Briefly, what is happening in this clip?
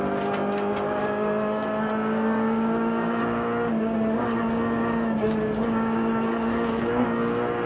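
Rally car engine heard from inside the cabin, running hard at high revs.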